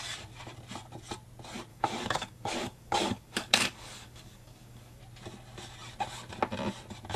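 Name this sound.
sandpaper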